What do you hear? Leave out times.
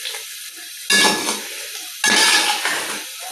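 A slotted metal spoon scraping and knocking against a metal karahi as chicken is stirred with ground spices.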